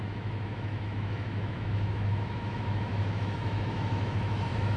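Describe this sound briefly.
A Norfolk Southern freight train passing.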